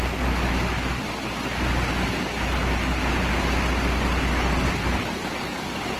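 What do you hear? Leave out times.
Motorboat under way: its engine running steadily with water rushing past the hull.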